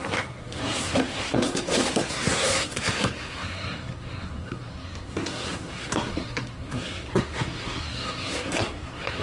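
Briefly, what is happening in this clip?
A fixed-blade knife cutting open a cardboard box: the blade scrapes and slices along the taped seams, with many sharp clicks and crackles of the cardboard.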